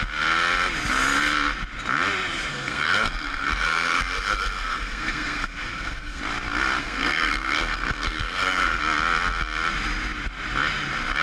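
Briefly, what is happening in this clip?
KTM 250 SX-F motocross bike's four-stroke single-cylinder engine ridden hard, its revs rising and falling over and over as the throttle is opened and closed.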